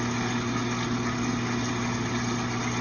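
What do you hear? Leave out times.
Reef aquarium pumps running: a steady low hum over an even hiss of circulating water.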